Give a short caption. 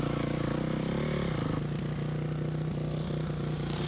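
Dirt bike engines running under heavy load through deep snow, the pitch rising and falling with the throttle.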